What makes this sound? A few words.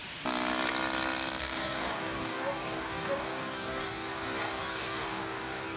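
model aircraft engine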